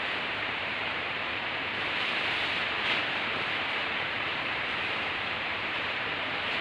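A steady, even hiss, with the tent's ripstop polyester rainfly rustling as it is lifted and draped, and a brief louder swish about three seconds in.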